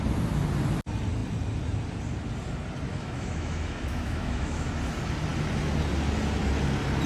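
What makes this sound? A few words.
traffic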